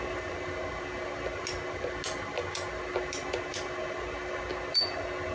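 About eight quick, irregular clicks of keys being pressed on the G-Drive controller's keypad, entering the memkey offset value. About five seconds in, a short high beep sounds from the controller as it accepts the entry and writes it to flash.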